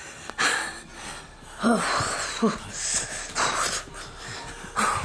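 A man breathing hard and fast, out of breath from running, with short voiced gasps about one and a half seconds in and again just after.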